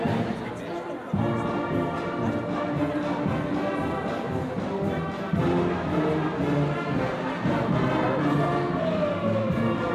Half an hour before the Maienzug passes by - a march of children between 5 to 18, accompanied by teachers, educators and brass bands - already a brass band is playing and people are chatting in the Rathausgasse.
Aarau, Switzerland, 1 July 2016